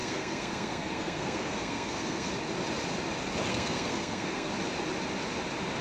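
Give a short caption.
Steady road and engine noise inside a Toyota van's cabin at highway speed.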